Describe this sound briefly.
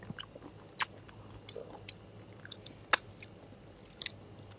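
Close-miked eating of raw shrimp steeped in a chili brine: chewing and biting with many sharp, irregular crisp clicks and a few wet smacks.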